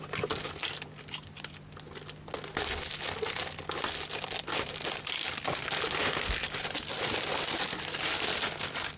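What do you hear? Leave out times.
Clear plastic bag crinkling and rustling as it is worked off a bench power supply by hand, in rapid crackles.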